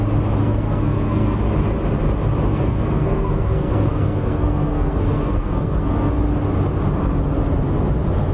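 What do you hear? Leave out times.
Car engine and road noise heard from inside the cabin while driving: a steady low hum over tyre and road rumble.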